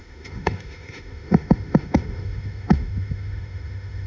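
A quick run of about six sharp clicks and knocks in under two seconds, the last the loudest: handling noise from the camera being shifted against the optic it films through.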